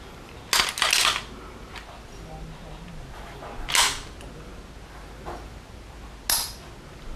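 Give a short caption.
Semi-automatic pistol being worked by hand.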